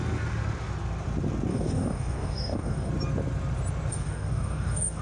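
Engine of a sporting trials car running at low revs while the car descends a grassy slope: a steady low rumble.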